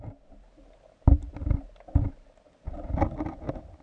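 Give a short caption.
Water sloshing and slapping around a camera housing mounted on a speargun held just under the sea surface, with a low rumble and many irregular knocks and clicks as the gun moves in the water.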